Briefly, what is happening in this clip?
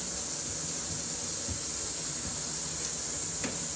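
A dog howls.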